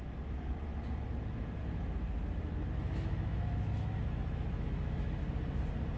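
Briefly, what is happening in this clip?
Diesel railcar's engine rumbling as the train pulls away from the station, swelling in surges as it takes power.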